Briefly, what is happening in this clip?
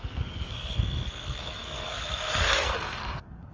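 Radio-controlled Tamiya Terra Scorcher buggy with a standard 540 silver-can brushed motor on a 15-tooth pinion, whining as it laps. The motor and gear whine rises as the buggy accelerates and falls as it lets off, over and over, and the sound breaks off abruptly a few times.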